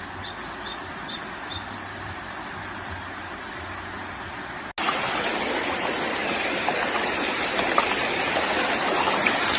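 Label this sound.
stream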